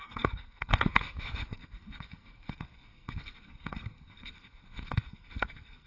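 Footsteps crunching on beach sand, an irregular run of soft thumps and scrapes, picked up by a body-worn action camera that also rubs and knocks on its mount.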